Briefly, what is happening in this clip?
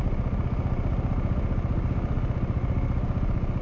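Honda Clubman single-cylinder motorcycle engine running steadily, its pitch holding even with no revving.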